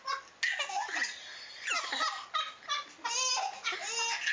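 A baby laughing in a run of short, high-pitched bursts.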